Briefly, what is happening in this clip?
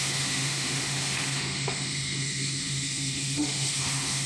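Diced boiled goat liver and potato cubes sizzling in a pan of fried spice paste while a slotted spatula stirs them, with a few light clicks of the spatula against the pan.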